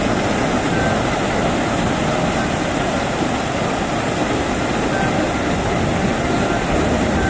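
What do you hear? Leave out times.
Steady wash of small surf breaking along the shore, with wind rumbling on the microphone.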